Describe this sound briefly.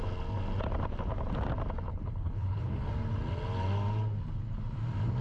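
Compact demolition derby car's engine running hard and revving up and down, heard from inside the car, with a few brief knocks and clatters.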